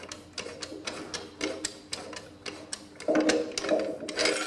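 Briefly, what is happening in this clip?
Metal clinking and scraping as a long screwdriver is knocked and levered against the draft link spring's adjusting nut on a Ferguson FE35 tractor.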